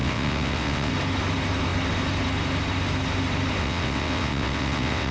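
Engine of heavy tree-removal machinery running steadily, a constant low hum with no revving or cutting strokes.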